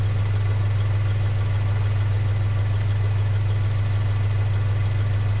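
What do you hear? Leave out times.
Kubota compact tractor's diesel engine idling, a steady deep hum that never changes speed.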